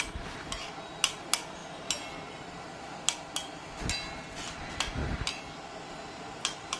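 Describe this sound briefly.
Metal spatula clanking and scraping on a flat griddle as shredded cabbage is stir-fried in oil.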